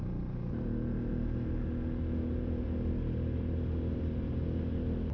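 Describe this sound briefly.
Skiff's outboard motor running steadily at high speed, with water rushing along the hull.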